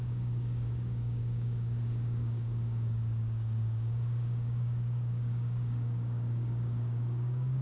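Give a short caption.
Jet ski engine running at speed, heard from on board. Its low drone steps up in pitch several times and drops back as the throttle changes, over a steady rush of water spray and wind.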